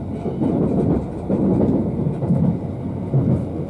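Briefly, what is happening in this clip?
JR West 271 series limited express train heard from inside the car as it runs into a station: a steady low rumble of wheels on the rails.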